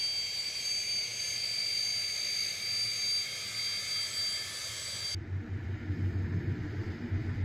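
Sukhoi Su-25's twin turbojet engines running on the ground: a steady high whine of several held tones over a low rumble. A little over five seconds in, the whine drops out abruptly and a deeper, fluctuating low engine rumble takes over.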